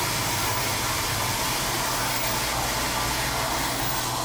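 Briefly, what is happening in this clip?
Liquid nitrogen hissing out of a dispensing hose into stand-mixer bowls.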